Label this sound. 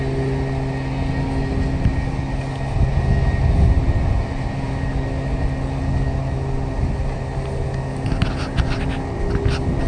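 motor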